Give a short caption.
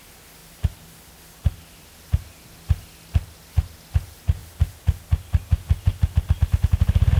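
Male ruffed grouse drumming.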